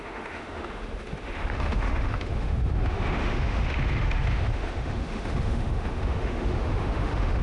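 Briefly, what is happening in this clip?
Wind buffeting the microphone on a mountain bike ride down a trail, with tyres rattling and clicking over rough ground.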